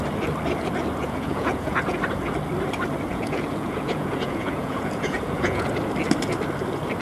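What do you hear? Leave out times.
Mallard ducks quacking over a steady low rumble.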